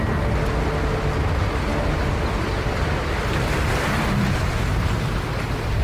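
Pickup truck wading through muddy floodwater: water sloshing and splashing around the wheels over a low rumble, with wind buffeting the microphone in the open truck bed. The splashing swells briefly about three and a half seconds in.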